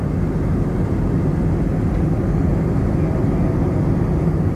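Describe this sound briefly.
Cabin noise of an Airbus A320-family airliner in cruise: a steady low roar of jet engines and airflow, heard from a window seat, unchanging throughout.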